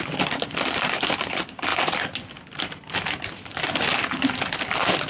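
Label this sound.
plastic bag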